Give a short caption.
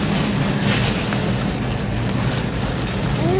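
Shopping cart rolling fast over a hard store floor, a steady rumble and rattle of its wheels and wire basket.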